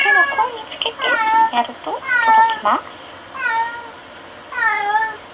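Domestic cat meowing over and over, five drawn-out meows about a second apart, each falling in pitch at its end. It is a lonely crying while left alone at home.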